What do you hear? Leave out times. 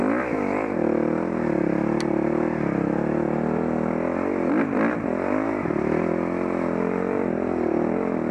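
A vehicle engine running hard.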